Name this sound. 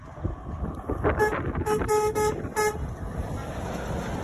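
truck horn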